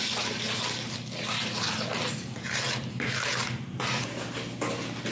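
Wooden spoon stirring flour-and-milk batter in a mixing bowl: soft, irregular scraping and stirring sounds over a low steady hum.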